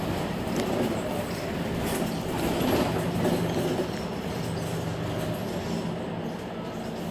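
Mercedes-Benz Citaro C2 Hybrid city bus idling at a stop, its diesel engine running with a steady low hum.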